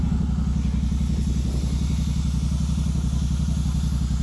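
A machine running steadily with an even, low, rapidly pulsing drone.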